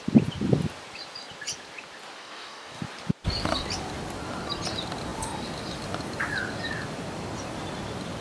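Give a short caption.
Small birds chirping with short high calls and one falling call, over a steady outdoor background hiss.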